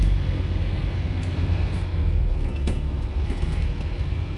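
Scania N230UB bus's diesel engine running at low speed, a steady low rumble heard from inside the passenger saloon, with a few faint ticks and rattles.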